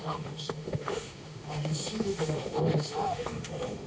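Indistinct speech from a television documentary playing in the room, with a few light clicks in the first second or so.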